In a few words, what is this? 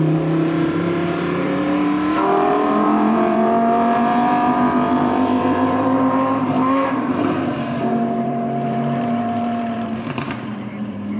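car engine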